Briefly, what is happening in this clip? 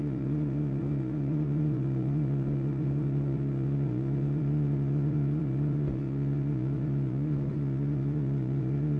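Ducati Hyperstrada's 821 cc L-twin engine running steadily under way.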